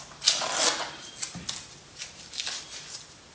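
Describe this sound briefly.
Blue painter's tape being peeled off a canvas and handled.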